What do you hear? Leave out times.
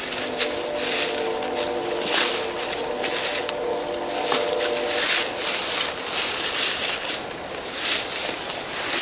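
Rustling and crunching in dry fallen leaves, with scattered sharp cracks of sticks, as someone moves about, sets down a backpack and clears sticks off the forest floor.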